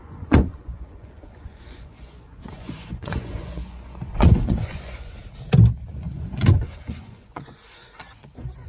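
Volkswagen Passat car doors being shut and someone climbing into the driver's seat: four solid thumps, the loudest about halfway through, with rustling and handling knocks between them.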